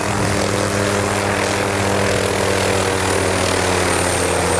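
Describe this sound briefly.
Small turbine helicopter (Hughes 500 type) running close by.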